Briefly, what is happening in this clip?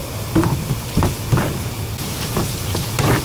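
Garlic scapes blanching in a wok of boiling salted water: steady bubbling.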